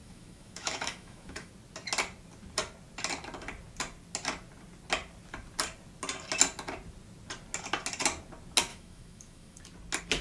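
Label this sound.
wrench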